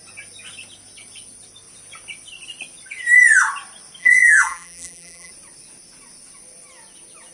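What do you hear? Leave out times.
Black-naped oriole (kepodang) giving loud, clear calls, each a single whistled note sliding downward.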